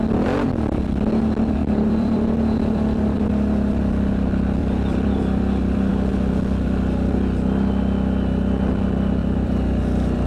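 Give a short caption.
ATV engine running steadily under way.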